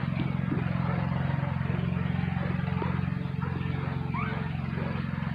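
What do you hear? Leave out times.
A motor hums steadily and low. A few faint, short, rising squeaks sound above it.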